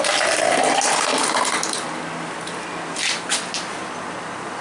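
Thick puréed tomato and garlic pouring from a plastic container into a plastic measuring jug: a wet splattering pour for about two seconds with a rising tone, then a few light taps about three and a half seconds in.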